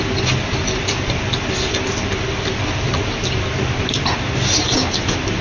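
A few light clicks of wooden chopsticks against a noodle bowl as noodles are picked up, over a low steady hum.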